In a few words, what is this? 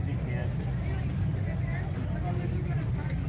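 car engine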